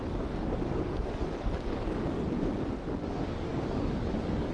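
Wind rushing over the microphone of a motorcycle at road speed, a steady low roar with the bike's running and tyre noise blended in.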